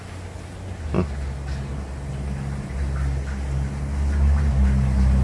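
A low, steady hum with a few even pitches, growing steadily louder.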